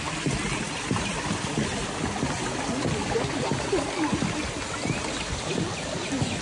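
Footsteps walking on a concrete path, about one and a half steps a second, over a steady rushing background.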